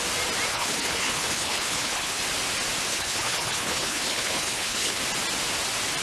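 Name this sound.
waterfall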